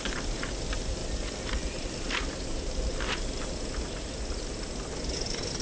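Aster gauge 1 live-steam model of a class 52 steam locomotive running with its coaches. A handful of light, irregular clicks from the wheels on the track, then a steady high steam hiss that grows louder about five and a half seconds in.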